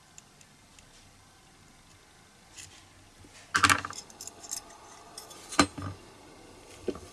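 Small metal hand tools clinking as a needle file is set down and side cutters are picked up. A sharp clatter comes about halfway through, another sharp knock about two seconds later, and a lighter click near the end.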